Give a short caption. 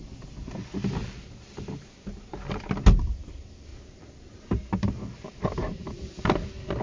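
Clicks and knocks of a plastic steering-column trim cover being handled and pushed into place.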